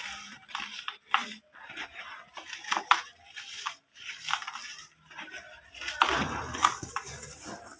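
Bare hands crumbling and crushing dry, dusty yellow brick-dirt clumps in a metal tub: irregular gritty crunches and crackles. A louder, denser crunch comes a little past halfway as a larger lump breaks up.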